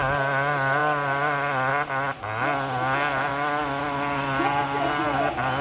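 Hill-climb motorcycle engine running hard at high revs, its pitch wavering up and down, with a brief dip about two seconds in.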